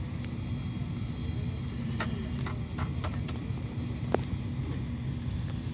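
Steady low rumble of an airliner's jet engines and airframe heard inside the cabin while the plane taxis, with a faint steady hum. A few light clicks come around the middle, and one sharper click about four seconds in.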